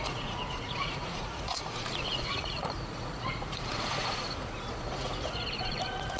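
Small birds calling with quick high trills several times over a quiet rural background, and scissors snipping pepper stems with a few sharp clicks, the loudest about one and a half seconds in and near the end.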